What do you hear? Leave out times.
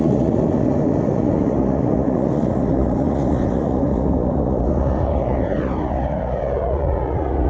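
Kingtech K80 G2 model jet turbine on a JMB MB-339 radio-controlled jet, running at high power through the take-off roll and climb-out: a steady jet rush.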